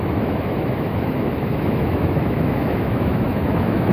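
Steady rushing of a river flowing past the rocks, mixed with wind on the microphone.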